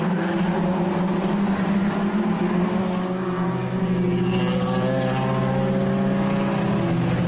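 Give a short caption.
A pack of Mitjet race cars at racing speed, several engines heard at once at different pitches.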